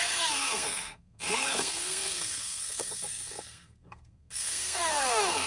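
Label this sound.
rotary tool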